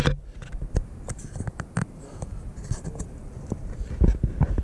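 Clothing and gear rubbing and scraping against a chest-mounted camera, with scattered sharp clicks and low thumps that are loudest at the start and again near the end.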